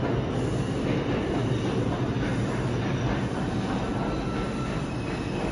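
New York City subway train running through the station: a loud, steady rumble of steel wheels on rail. Thin, high wheel-squeal tones come in after about four seconds.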